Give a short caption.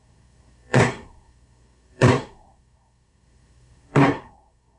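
Tack hammer striking a hard painting panel covered in wet acrylic paint, about sixteen sharp separate knocks at uneven intervals.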